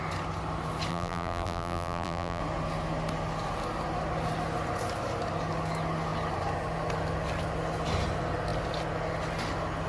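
Stationary derailed train's diesel engine idling with a steady low hum, over faint background noise and a few light clicks.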